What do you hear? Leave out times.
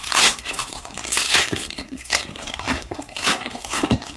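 Close-miked eating: a crusty garlic baguette being bitten and chewed, with crisp crunches and wet mouth sounds throughout and a couple of louder, longer crunching spells.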